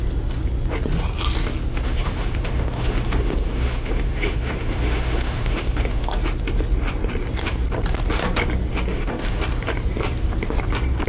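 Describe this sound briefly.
Close-miked biting and chewing of purple sugar-coated marshmallow candies, a run of small crackly clicks.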